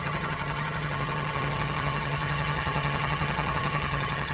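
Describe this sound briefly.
An engine running steadily at idle, a continuous even drone that does not change.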